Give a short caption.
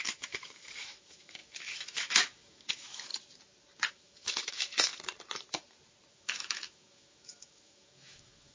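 Plastic blister packaging crinkling and tearing as it is opened by hand, in irregular crackling bursts.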